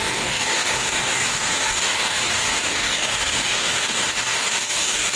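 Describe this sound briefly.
Band sawmill running.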